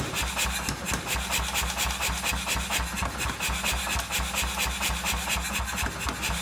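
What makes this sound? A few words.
power hammer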